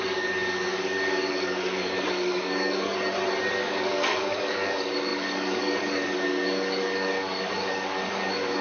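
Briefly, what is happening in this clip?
Oreck upright vacuum cleaner running steadily as it is pushed over carpet: a continuous motor hum with several held steady tones.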